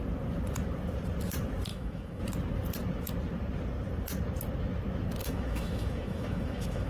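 Scissors snipping through the strands of a black knitted hexagonal-mesh net fabric, about nine sharp separate snips at uneven intervals as the blades cut across the mesh strand by strand.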